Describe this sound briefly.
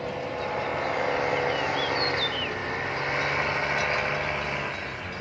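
Distant paramotor engine humming steadily, its pitch drifting slightly.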